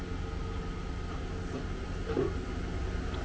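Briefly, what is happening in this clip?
Steady low room hum with a few light clinks of glass condiment bottles and a spoon against a small ceramic dish.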